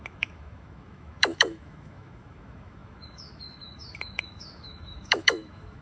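Raven giving its hollow knocking calls: short notes in pairs, each dropping quickly in pitch like a plop of water. The pairs come about half a second in, about one and a half seconds in (the loudest) and near the end. Four faint high chirps fall between the second and third pairs.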